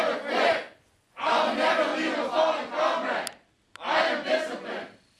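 A formation of service members chanting in unison, loud, in three phrases with short pauses between them.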